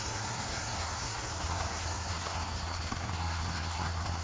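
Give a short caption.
Garden pond waterfall splashing over rocks, a steady rush of water, with a small fountain spraying into the pond. A low steady hum runs underneath.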